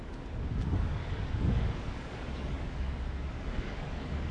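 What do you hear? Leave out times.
Road traffic on a wet city street: a steady wash of cars going by.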